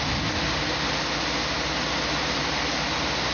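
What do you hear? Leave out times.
Steady low hiss with a faint electrical hum from the ship's open commentary audio line.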